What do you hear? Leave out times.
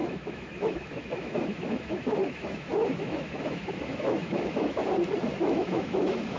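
Long elastic bands whirling at high speed, whooshing and fluttering in a dense, continuous noise with many short, uneven swells.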